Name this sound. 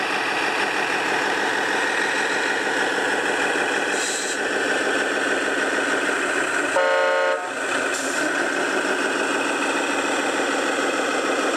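RC truck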